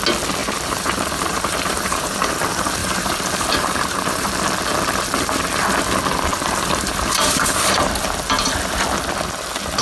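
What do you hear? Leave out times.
Chicken adobo simmering in a stainless steel pot, the sauce bubbling steadily.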